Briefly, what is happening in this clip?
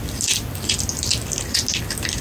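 Tabby kitten gnawing and chewing a raw goose neck: faint, irregular small clicks and crunches.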